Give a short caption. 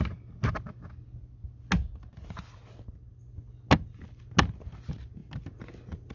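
Plastic lower dash trim panel of a 2012 Toyota Prius V being pressed back into place: scattered sharp clicks and knocks as its retaining clips snap into their holes and the panel is handled.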